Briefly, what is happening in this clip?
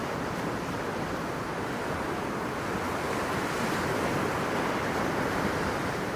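Ocean surf breaking in a steady wash, with wind noise on the microphone.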